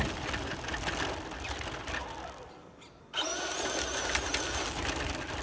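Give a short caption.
Radio-controlled car's motor whining in repeated throttle bursts, its pitch climbing and falling with each burst and cutting out briefly between them, over the rumble of the car running across dirt and grass.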